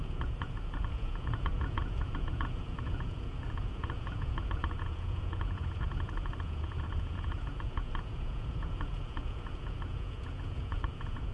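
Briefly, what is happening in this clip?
A car heard from inside its cabin while driving on a wet road: a steady low rumble of engine and tyres, with fine crackling and rattling on top.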